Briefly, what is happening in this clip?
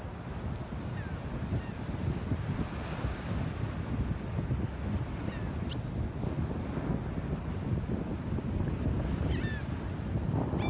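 Laughing gull calls.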